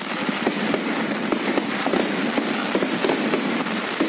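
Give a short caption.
Aerial fireworks display: a continuous dense barrage of bangs and crackling from many shells bursting at once, with no pause.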